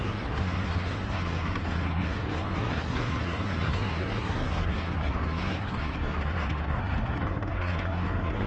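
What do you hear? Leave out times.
Wind rushing over the microphone of a moving motorcycle, with the engine running steadily underneath at cruising speed.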